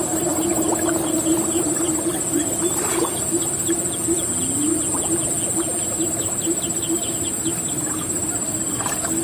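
Outdoor riverside ambience: a steady high-pitched drone and a steady low hum, with faint rapid bird chirping in the middle.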